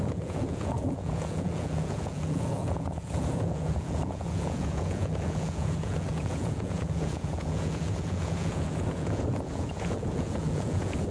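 Strong wind buffeting the microphone as a steady low rumble, with water rushing past the hull of a sailing dinghy under way.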